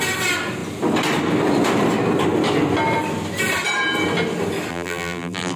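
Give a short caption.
Metal-turning lathes running in a workshop, a steady mechanical clatter, with ringing clanks of steel rim plates a few times.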